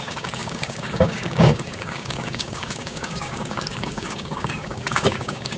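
Thick soy sauce chicken gravy bubbling at a boil in a wok, with a metal spatula knocking against the pan a few times, the loudest knock about one and a half seconds in.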